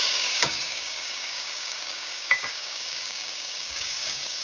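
Diced raw chicken hitting hot oil in a stainless steel skillet and sizzling steadily, the sizzle starting suddenly as the meat goes in. A utensil clinks against the pan twice as the pieces are stirred.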